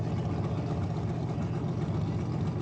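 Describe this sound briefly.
Harley-Davidson KR flathead V-twin race engine running steadily at idle.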